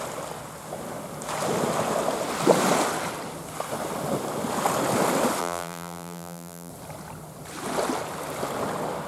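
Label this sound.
ocean waves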